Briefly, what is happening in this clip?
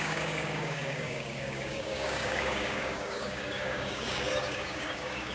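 Small lake waves lapping and washing onto a shingle shore.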